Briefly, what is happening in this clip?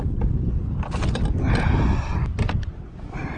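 Wind buffeting the microphone in a steady low rumble, with several sharp clicks and scraping handling noises as a hooked bass is held and unhooked by hand.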